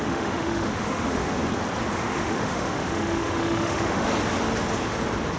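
Wind rumbling on the microphone over the steady wash of harbour water, with a faint low hum that comes and goes.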